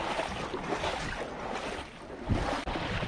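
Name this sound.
wind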